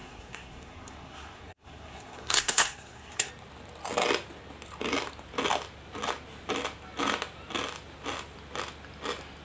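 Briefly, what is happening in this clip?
Dry, uncooked instant noodles crunching between the teeth.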